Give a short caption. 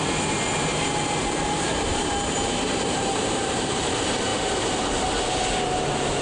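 Boeing 757-200's twin turbofan engines running at taxi power as the jet rolls past. The steady whine has several tones that slide slowly down in pitch as it moves away.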